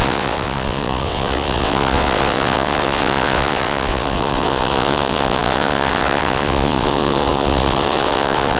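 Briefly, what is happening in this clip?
Small ocean waves breaking and washing up the sand, with steady wind buffeting the microphone.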